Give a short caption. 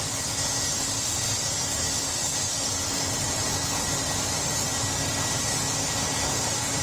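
Compressed air hissing steadily from a gravity-feed paint spray gun as paint is sprayed onto a car panel, over the steady hum of the spray booth's ventilation.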